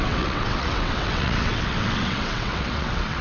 bangalor, karnataka, 24th main street
bangalore traffic noise on a sunday morning - all sorts of cars, busses, lorries, motorbikes and tricycles passing by - hooting every 20 min.
international city scapes - social ambiences and topographic field recordings
Karnataka, India, February 2011